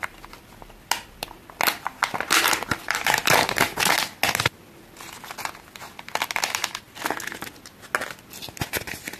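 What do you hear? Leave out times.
Hands peeling the foil seals off Kinder Joy plastic egg halves and crinkling plastic wrapping, in irregular crackly bursts with short pauses between them.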